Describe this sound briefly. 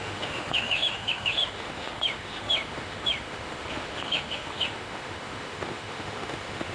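Small birds chirping in three bouts of quick, high, downward-sliding chirps, with short pauses between the bouts, over a faint steady hum.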